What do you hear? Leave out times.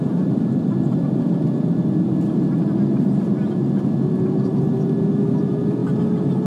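Cabin noise of a Boeing 787-9 jet airliner gathering speed on the ground: a steady roar with a faint whine that rises slowly in pitch as the engines spool up.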